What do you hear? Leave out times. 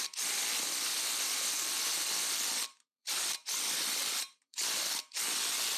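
Cordless impact driver hammering on a T40 Torx brake-disc retaining screw, run in a string of bursts.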